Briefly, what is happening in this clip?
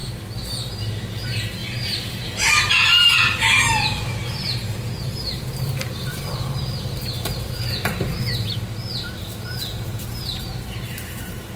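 Newly hatched Chinese painted quail (king quail) chicks peeping faintly under the brooding hen.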